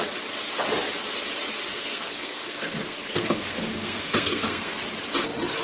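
Mixed vegetables sizzling steadily in a steel kadhai as they fry. From about three seconds in, a spatula stirs them, with several knocks and scrapes against the pan.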